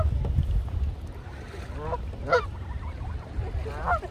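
Canada geese honking: a few short calls, the loudest about two and a half seconds in, over a steady low rumble.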